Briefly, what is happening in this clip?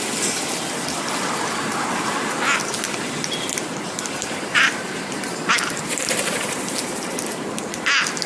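Cherry-headed conures (red-masked parakeets) calling: about seven short squawks at irregular intervals.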